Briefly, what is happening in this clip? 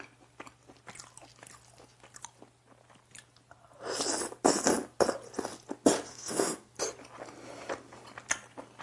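Close-up chewing and mouth sounds.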